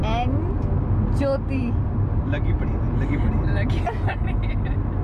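Steady low rumble of a car's engine and road noise heard inside the cabin, with a woman's giggles and a few short voice sounds over it.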